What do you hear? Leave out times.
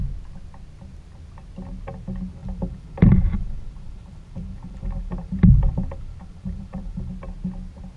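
Kayak paddling close up.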